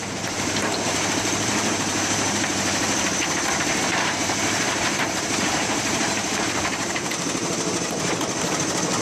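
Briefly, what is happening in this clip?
Industrial shredding and screening plant running: an EDGE shredder, Fintec 640 screen and picking-line conveyors together, a steady low machine hum under a dense clattering rush of material.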